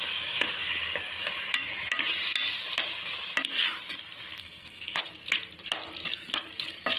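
Mixed vegetables in spice masala sizzling in a pot while a spoon stirs them, scraping and knocking against the pot many times. The sizzle grows fainter about halfway through.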